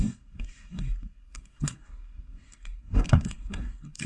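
Paper and plastic wrapping on a toy capsule ball being peeled and torn, rustling at the start and again near the end, with a few sharp clicks and crackles in between.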